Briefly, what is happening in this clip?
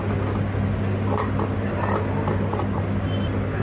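Scissors cutting through fabric, with a few sharp snips and handling clicks over a steady low hum.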